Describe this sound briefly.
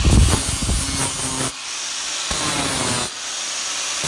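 Angle grinder grinding a metal horseshoe in a vise.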